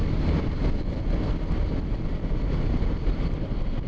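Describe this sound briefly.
Steady wind rush on the microphone of a Yamaha R15 V3 cruising at about 60 km/h in fifth gear, with the bike's riding noise underneath.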